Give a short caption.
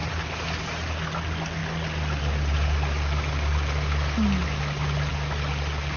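Small waterfall and creek running, a steady rush of water.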